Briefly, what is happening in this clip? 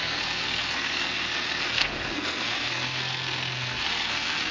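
Diesel engine of a Peterbilt 320 garbage truck with a McNeilus Autoreach side-loader, running steadily at the curb.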